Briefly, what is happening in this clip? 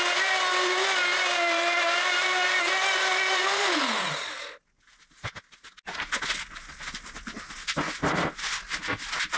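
Handheld router cutting relief recesses into the back of a ¾-inch plywood panel: a steady high motor whine whose pitch wavers slightly as it cuts.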